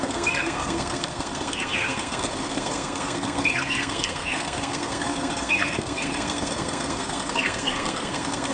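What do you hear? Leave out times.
Birds chirping over and over with short, falling calls, while a wood fire crackles and pops.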